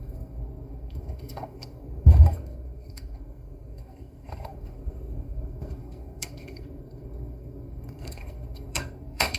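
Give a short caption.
Scattered clicks, taps and light scrapes of a Monster Blaster speaker's mesh grille and plastic housing being handled and pried apart.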